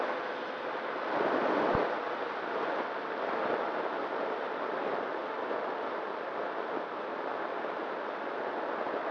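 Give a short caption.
Wind rushing over the onboard camera of a Nano Talon FPV plane in flight, with its electric motor and propeller running under it: a steady hiss.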